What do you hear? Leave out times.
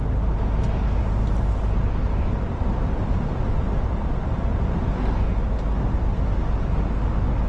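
MAN truck's diesel engine and tyres running at speed: a steady low engine drone over road noise.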